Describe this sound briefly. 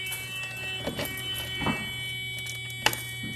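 Elevator fire service alarm buzzer, set off by turning the fire service key switch, sounding one steady tone.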